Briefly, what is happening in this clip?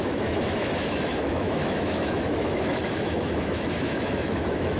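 Norfolk Southern GE Dash 9-44CW locomotive's K5LA air horn sounding.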